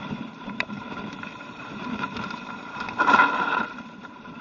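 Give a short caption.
Orbea Alma hardtail mountain bike rolling over loose stony singletrack: tyres crunching on gravel and the bike rattling over rocks, with repeated sharp jolts.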